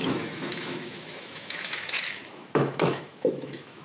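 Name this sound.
spray can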